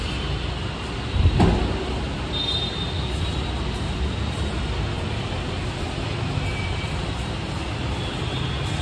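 A car door being shut: one heavy thud about one and a half seconds in, over a steady low rumble.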